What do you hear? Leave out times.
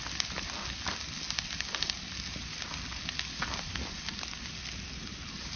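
Onions and garlic sizzling in a frying pan over a wood campfire, a steady hiss with scattered sharp clicks and pops.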